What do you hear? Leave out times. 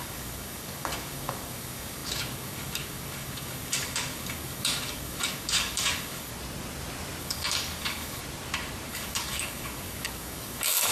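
Hand ratchet clicking as a fastener at a motorcycle's front axle is turned.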